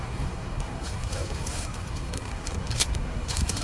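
Plastic wrapper of a meat snack stick being torn open, with a few sharp crinkles about a second in and a cluster more near the end, over a steady low background rumble.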